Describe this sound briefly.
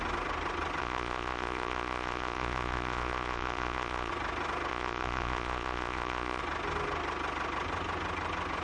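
A small motor-driven machine running steadily, with a fast, low, uneven chugging under a steady whine.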